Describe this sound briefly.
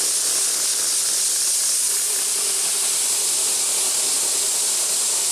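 N gauge model trains running on the layout track: a steady loud hiss of wheels rolling on the rails with a faint, even motor whine underneath.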